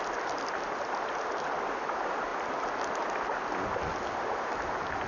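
Steady outdoor rushing noise, with low buffets of wind on the microphone about three and a half seconds in and again near the end.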